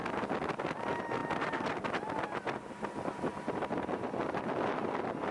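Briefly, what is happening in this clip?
Motorboat running at speed while towing a waterskier, with wind buffeting the microphone in irregular gusts over the rush of engine and water.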